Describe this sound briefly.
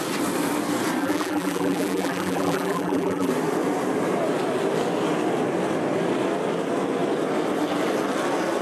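A field of USAC sprint cars racing on a dirt oval, their engines running loud and steady with no break as the pack circles the track.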